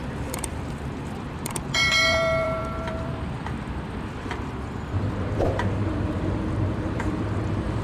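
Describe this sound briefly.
Tomato sauce sizzling and simmering in a frying pan on a portable gas stove, with a wooden spatula scraping and knocking against the pan.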